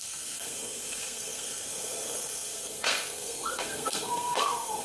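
TIG welding a small stainless tube onto a pipe: a faint steady hiss of the arc and shielding gas, then a sharp click about three seconds in, followed by several lighter clicks and a short whistle-like tone.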